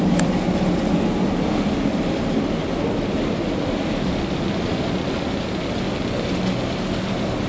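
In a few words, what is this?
ship engine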